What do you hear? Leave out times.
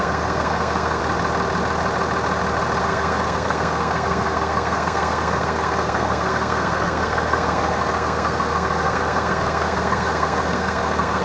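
Level crossing warning bell ringing steadily while the crossing is closed.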